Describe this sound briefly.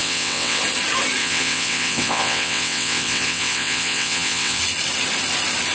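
Gas cutting torch hissing steadily as it cuts through the steel inner baffles of a motorcycle exhaust muffler.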